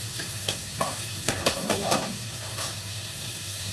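A perforated steel skimmer clatters and scrapes against a steel kadai as tomatoes and onions are stirred, frying in oil with a steady sizzle. The stirring stops about two and a half seconds in, leaving only the sizzle.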